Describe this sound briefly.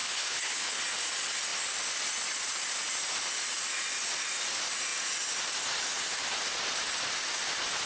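Hypertherm MaxPro200 plasma torch on a CNC table cutting 25 mm Hardox steel plate at 200 amps: the arc and gas jet blasting through the plate with a loud, steady hiss.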